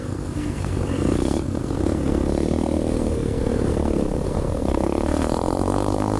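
Pit bike engine running under throttle, revving up and down as it rides, the pitch dipping and climbing again near the end.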